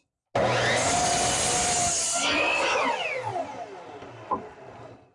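Craftsman compound miter saw starting up about half a second in, its blade cutting through a pine board for a second or so with a loud hiss. The motor is then switched off and spins down with a falling whine that fades over a couple of seconds. A single knock comes near the end.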